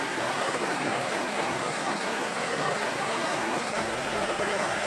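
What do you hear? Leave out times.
Steady rush of brook water running into a pool.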